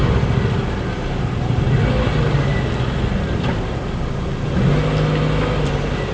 A typical day in the neighourhood. Cars passing by, pedestrians walking, dogs barking... Recorded with Zoom H2n (MS, on a tripod).
Koprivničko-križevačka županija, Hrvatska